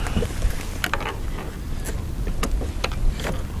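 Steady low rumble of wind and water on a kayak-mounted camera as the kayak drifts on choppy water, with a few short light clicks and knocks of gear scattered through.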